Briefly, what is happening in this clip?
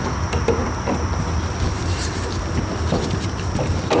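Handling of lineman's pliers on the wires at an electrical box: faint fiddling noise with a handful of sharp clicks.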